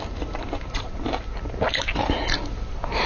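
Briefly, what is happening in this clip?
Crunching bites into crisp fried dough cakes and chewing.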